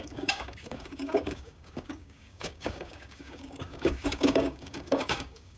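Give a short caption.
Metal moped parts being handled and fitted by hand during reassembly.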